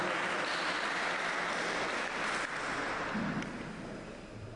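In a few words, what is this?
applause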